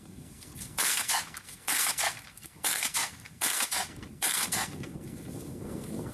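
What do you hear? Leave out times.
Shotgun fired in a string of shots.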